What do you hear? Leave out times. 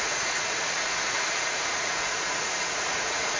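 80 W CO2 laser cutting machine running while it cuts a PVC sheet: a steady, even hiss.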